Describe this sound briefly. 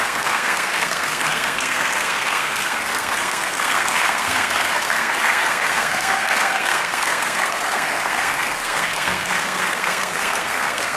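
A concert hall audience applauding steadily and at length.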